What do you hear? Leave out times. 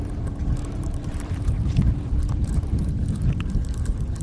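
Wind buffeting the microphone: a loud, rough low rumble.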